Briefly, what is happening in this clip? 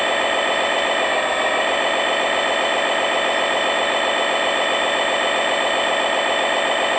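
Electric motors and gearing of 1/14-scale RC construction models whining and grinding.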